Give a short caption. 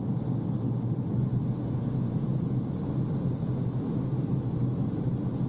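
Steady cabin noise inside a Boeing 757-200 in flight: the jet engines and rushing air heard through the fuselage as an even roar over a constant low hum.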